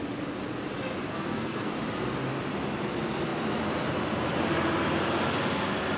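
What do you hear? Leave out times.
Street traffic: steady vehicle noise.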